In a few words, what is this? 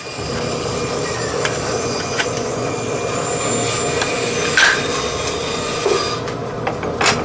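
power tool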